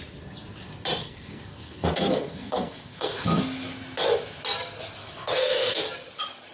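Metal spatula clanking and scraping against a steel wok during stir-frying, a string of irregular knocks beginning about half a second in.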